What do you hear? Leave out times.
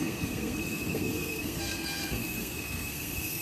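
R160 New York subway train pulling into a station: a heavy rumble of the cars with a steady high-pitched wheel squeal.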